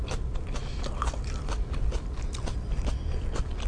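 Close-miked chewing of a mouthful of raw salad, lettuce and vegetables crunching in quick irregular crunches, several a second, over a low steady hum.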